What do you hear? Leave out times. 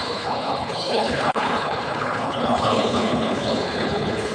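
Badminton rally: repeated sharp racket strikes on the shuttlecock, with people's voices talking throughout, all echoing in a large hall.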